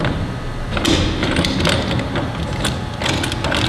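T-handles on the steel clamp collar of a dust-drum lid kit being loosened by hand: a run of irregular small clicks and rattles over a steady low hum.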